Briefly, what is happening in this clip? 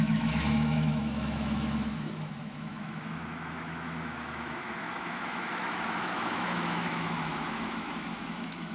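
1968 Chevrolet Camaro's high-performance 327 V8 with dual exhaust revved in four quick blips, each rising and falling.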